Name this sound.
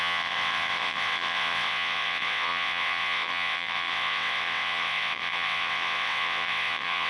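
tap water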